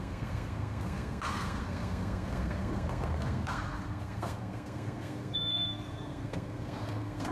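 Passenger lift arriving and being boarded: a steady low hum with a few knocks as the sliding doors open and people step in, then a short high beep about five and a half seconds in.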